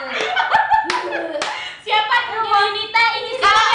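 A few sharp hand claps among a group of young women laughing, followed by loud excited voices from about halfway through.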